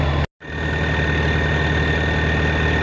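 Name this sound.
siren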